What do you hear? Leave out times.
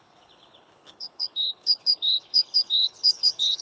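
Songbirds singing.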